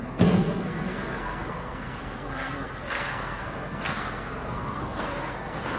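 Ice hockey play in a rink: one loud thump off the boards just under half a second in, then a few short scrapes of skates on the ice over the arena's steady hum.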